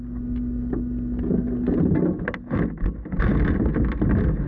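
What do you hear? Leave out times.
Knocks, clicks and rustling of gear being handled in a cramped racing cockpit over a steady hum that fades in and out.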